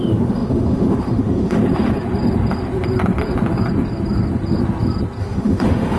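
Distant aerial firework shells bursting: two sharp bangs, about one and a half seconds in and about five and a half seconds in, with a few fainter crackles between them, over a steady low rumble.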